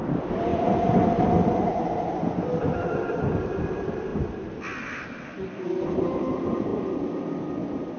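Deep rolling rumble of thunder that starts suddenly, with a short hiss about four and a half seconds in and a second swell of rumble just after. Faint held tones sound over it, and it fades out at the end.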